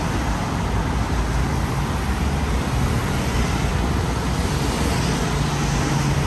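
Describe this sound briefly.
Road traffic on a rain-wet street: car engines passing at low speed over a steady hiss.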